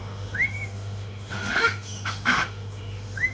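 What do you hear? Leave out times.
Parrots calling: three short chirps that rise and dip, and several louder harsh squawks, over a steady low hum.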